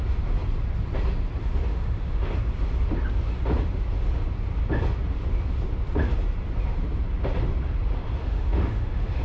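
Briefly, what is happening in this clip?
Shinano Railway local electric train running along the line, heard from inside the rear car.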